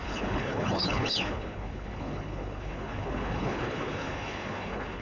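Steady wash of surf, with a few short, high, arching bird chirps in the first second and a half.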